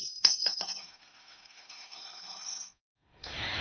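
A bright, high metallic chime effect over an intro title card: a loud ring at the start followed by several quick pings within the first second, dying away, then a fainter shimmer around two to three seconds in.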